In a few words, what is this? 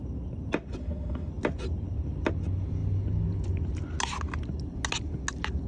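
knife chopping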